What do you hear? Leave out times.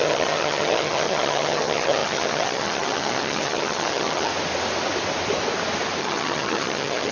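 A stream rushing steadily, a continuous even wash of flowing water.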